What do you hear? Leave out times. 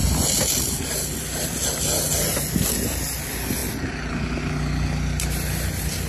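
A pressure washer's engine running steadily with the hiss of a soft-wash spray wetting a rock.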